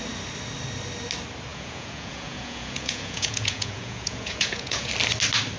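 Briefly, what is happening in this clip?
A plastic food pouch crinkling as it is handled and turned. There are scattered sharp crackles.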